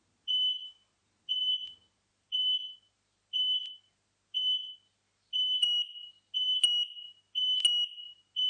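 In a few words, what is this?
smoke alarm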